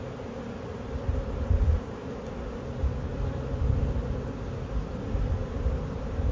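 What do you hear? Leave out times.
Honeybees buzzing in an even, steady hum around an opened hive as a frame of comb is held up, the hum of a calm colony.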